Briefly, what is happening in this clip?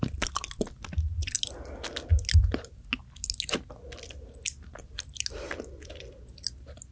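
Close-up chewing of a soft, fudgy planet-shaped chocolate ball.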